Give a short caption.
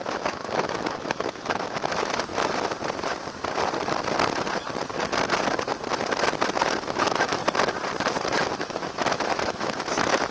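Steady rush of wind and road noise over the microphone of a camera mounted on a motorcycle cruising along a highway, with no clear engine note standing out.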